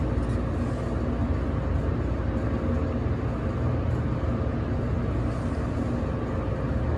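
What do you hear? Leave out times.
Schindler 300A elevator cab travelling, heard from inside the car: a steady low hum with a faint steady tone over it.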